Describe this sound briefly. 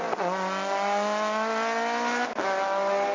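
Hillclimb race cars' engines at full throttle, revving up through the gears. The pitch climbs and drops sharply at each quick gearshift, several times over.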